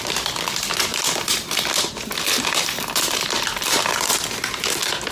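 Kraft-paper envelope being handled and opened, the paper crinkling with many irregular crackles as a hand reaches inside.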